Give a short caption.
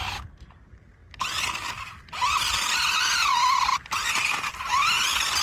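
Small electric motor and gearbox of a toy RC rock-crawler truck whining as it drives in spurts, the pitch rising and falling with the throttle. It cuts out briefly several times.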